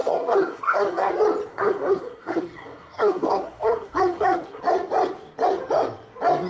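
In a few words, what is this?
dog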